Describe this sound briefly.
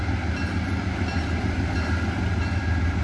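ALCO FPA-4 diesel-electric locomotives approaching at the head of a passenger train: a deep engine rumble with steady high tones over it, growing louder as the train nears.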